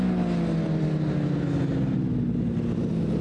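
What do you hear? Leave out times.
Several sport motorcycles passing one after another, engines revving hard with pitch sliding up and down as they go by and change gear.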